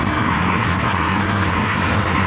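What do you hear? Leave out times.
Car driving, its steady road and engine noise heard from inside the cabin.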